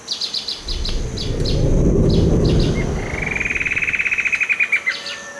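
Tropical forest ambience: a bird chirping repeatedly in short high notes, with a rapid, evenly pulsed trill lasting about two seconds midway. Underneath are a steady faint high whine and a low rumble that fades out near the end.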